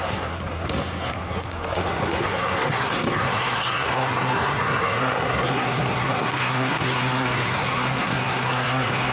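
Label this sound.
engine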